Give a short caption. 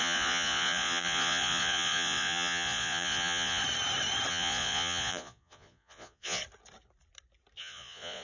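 Ridgid 750 inch-pound cordless hammer drill spinning a 6-inch hand ice auger down through about 13 inches of lake ice.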